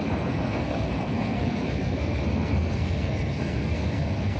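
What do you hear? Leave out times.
Freight train of tank cars and covered hoppers rolling past, a steady loud noise of steel wheels running on the rails.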